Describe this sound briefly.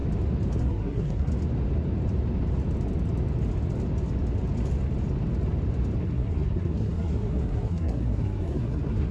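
Airliner cabin noise aboard an Airbus A350-1000: a steady, loud low rumble from its Rolls-Royce Trent XWB turbofans and the airflow, heard through the fuselage. A faint steady tone runs over it.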